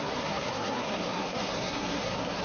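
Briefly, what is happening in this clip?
Heavy rain drumming steadily on a car's roof and windshield, heard from inside the cabin.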